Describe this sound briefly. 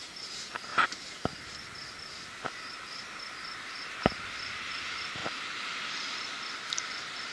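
Insect chirping in a fast, even, high pulse. Over it come scattered sharp clicks and light scratching of a pencil on paper.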